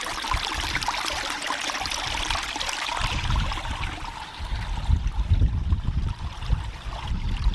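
Shallow stream of water rushing and splashing over mud and dead grass. From about three seconds in, gusty wind buffets the microphone under the water sound.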